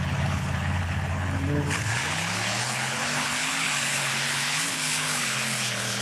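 Off-road drag trucks' engines rumbling deep and loud at the start line, then about two seconds in opening to full throttle at the launch. The engine note climbs and wavers as they accelerate away.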